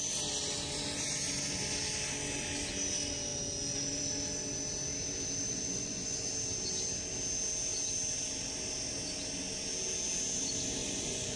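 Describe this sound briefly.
Blade 450 3D electric RC helicopter in flight: a steady high whine from its motor and rotors.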